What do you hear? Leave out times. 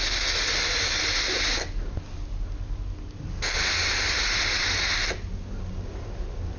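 Vaping a Geekvape Aegis Boost pod mod at 30 W with the airflow fully open.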